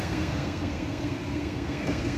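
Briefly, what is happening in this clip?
CSX intermodal freight train of double-stack container cars rolling steadily past, its wheels rumbling on the rails, with a few brief high squeals now and then.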